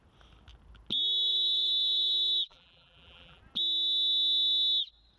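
Two long, steady, high-pitched signal blasts, each about a second and a half, with a short gap between them: the signal that starts the game.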